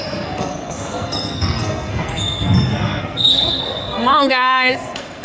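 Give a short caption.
Basketball game sounds echoing in a school gym: a ball dribbling on the hardwood floor, sneakers squeaking and spectators talking.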